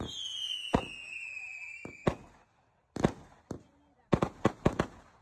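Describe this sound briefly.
Fireworks going off: a run of sharp bangs and crackles at irregular intervals.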